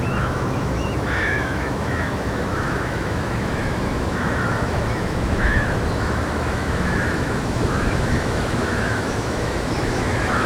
Lithuania, Utena, from the pontoon bridge
standing on the pontoon bridge